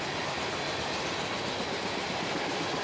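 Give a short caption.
Freight train cars rolling past, steel wheels clattering over the rail joints in a fast, steady clickety-clack.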